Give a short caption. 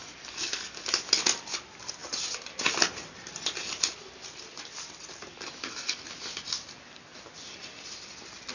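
Folded paper Pakistani rupee banknotes crinkling and rustling as they are unfolded, flattened and counted by hand.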